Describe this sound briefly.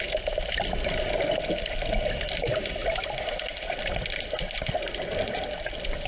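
Underwater noise heard through a camera's waterproof housing.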